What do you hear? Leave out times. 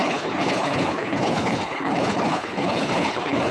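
A WDP4D diesel locomotive goes by at speed.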